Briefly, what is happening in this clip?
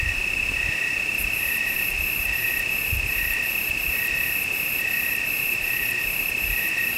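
Crickets chirping.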